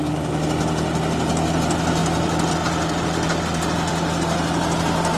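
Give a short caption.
Tractor engine running steadily under load, driving a PTO-powered peanut picker machine as it digs and sieves through the soil.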